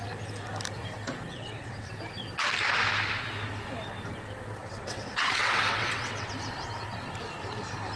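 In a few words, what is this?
blank pistol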